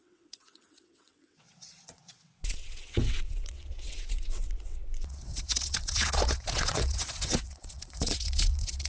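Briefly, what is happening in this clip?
Red polypropylene builder's tape (Tuck Tape) being pulled off the roll and pressed down over lithium-ion battery cells, with loud ripping screeches as strips come off the roll and crackling handling of the tape between them.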